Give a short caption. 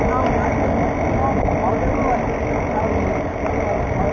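BMX bike rolling along a concrete path, its tyre noise under wind buffeting the microphone.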